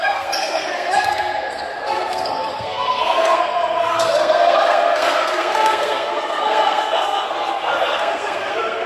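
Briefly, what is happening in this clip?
Live basketball play on a hardwood court in a large sports hall: the ball dribbled and bouncing on the floor, with players' and coaches' voices calling out on court.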